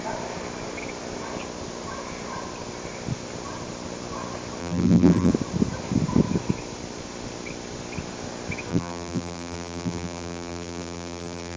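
A steady hum under faint short chirps, broken by a burst of low, irregular thuds a little over four seconds in, the loudest sound here. A few single soft knocks follow.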